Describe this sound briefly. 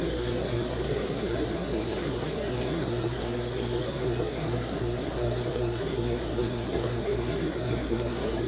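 Steady hum of the ice cream roll machine's refrigerated cold plate running.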